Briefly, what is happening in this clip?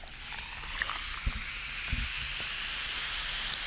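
Cola poured into a cup and fizzing.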